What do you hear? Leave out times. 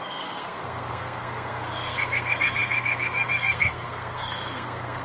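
Small songbirds chirping and calling.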